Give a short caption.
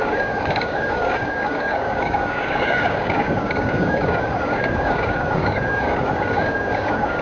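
Riding noise from a bicycle heard at the handlebar-mounted camera: rumble of tyres on the path and brick paving, with small rattles and clicks, and a thin steady whine that wavers a little in pitch throughout.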